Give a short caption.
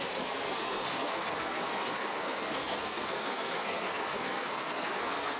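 Continuous loud mechanical clatter and rattle, steady and unbroken, with no distinct tone.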